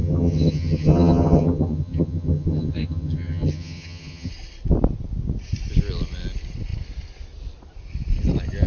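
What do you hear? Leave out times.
A fishing reel being cranked while a hooked bass is fought on a bent rod.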